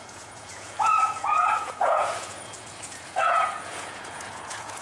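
Beagle hound baying while running a rabbit's track: four short bays, three close together, then one more after a pause.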